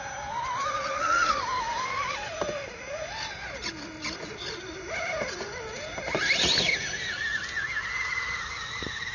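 Brushless motor and drivetrain of a 1.9 Axial Wraith RC rock crawler whining, the pitch rising and falling with throttle as it crawls over rocks, with a brief louder burst of noise about two-thirds through. The sound cuts off suddenly near the end.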